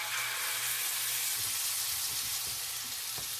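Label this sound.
frying food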